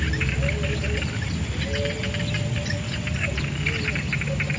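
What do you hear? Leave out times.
Open-field ambience: insects and birds chirping in quick, scattered chirps, with a steady high insect whine, over a low rumble.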